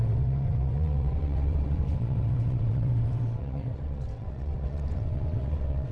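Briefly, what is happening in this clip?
Scania K410EB6 coach's diesel engine and drivetrain under way, heard from inside the passenger cabin. A low engine drone swells and eases off several times as the coach pulls away and slows, with a faint whine rising and falling in pitch with speed.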